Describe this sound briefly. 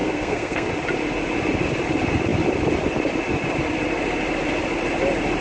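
A fishing boat's diesel engine running steadily at low revs, a continuous low rumble with a steady hum.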